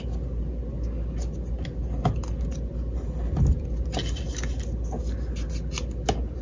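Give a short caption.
Cardstock being folded and creased by hand, with a bone folder rubbing along the folds: irregular paper rustles and sharp crinkly taps.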